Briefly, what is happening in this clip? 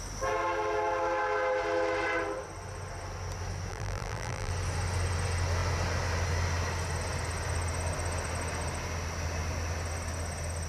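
VIA Rail passenger trains passing at speed.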